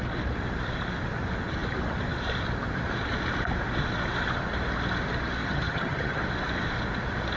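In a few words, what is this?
river water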